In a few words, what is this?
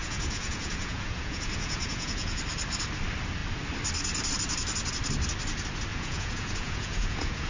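marker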